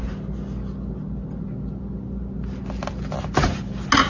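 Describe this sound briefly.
Chef's knife cutting the base off a cooked corn cob on a wooden cutting board.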